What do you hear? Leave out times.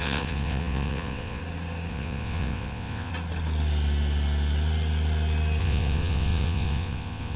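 Tata Hitachi EX130LC excavator's diesel engine running steadily, its note rising and falling as the machine works under load.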